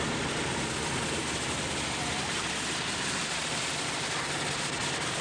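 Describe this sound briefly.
Pressure washer running, its spray hissing against the wet bark of a log.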